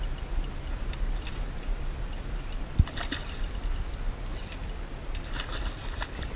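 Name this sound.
fishing reel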